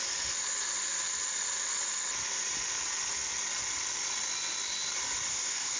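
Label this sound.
buffing wheel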